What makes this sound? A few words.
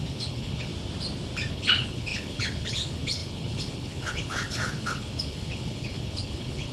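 parrotlet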